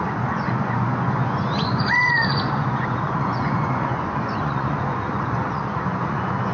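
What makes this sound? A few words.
quail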